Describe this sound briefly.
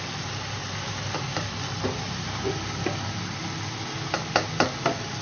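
Potato and onion pakodas sizzling with a steady hiss as they deep-fry in hot oil.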